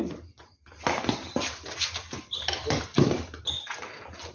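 Badminton rally on a concrete court: rackets striking the shuttlecock and players' quick footsteps and shoe scuffs make a dense run of sharp taps, with a few brief squeaks. There is a loud burst right at the start.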